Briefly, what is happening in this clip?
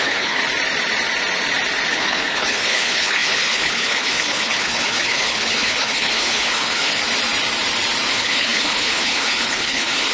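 Large sawmill band saw running steadily with a high whine over a hiss, its blade sawing teak into boat boards.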